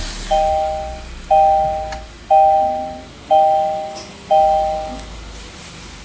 Sound effects > Vehicles
car-engine-starting
Car vehicle engine starting with extra door opening beep indicator.